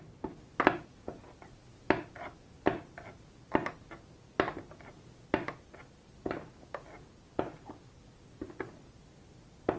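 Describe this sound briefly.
Metal spoon clinking against a small glass bowl as dried herbs, ground spice and olive oil are spooned together and stirred.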